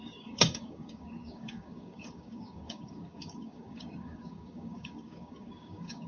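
Eating at a table: a fork clinks sharply once against a stainless steel plate under half a second in, followed by soft, scattered clicks of chewing and the fork on the plate.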